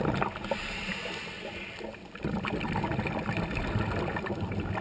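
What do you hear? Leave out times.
A scuba diver breathing through a regulator.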